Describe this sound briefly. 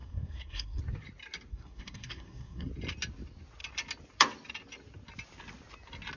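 Spanner working the bolts of a tractor's steel front mounting plate: scattered metallic clicks and clinks of the tool on the bolt heads.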